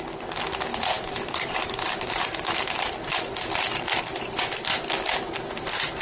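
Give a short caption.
3x3 Rubik's cube layers being turned quickly by hand, a rapid, irregular run of plastic clicks and clacks as a move sequence is carried out.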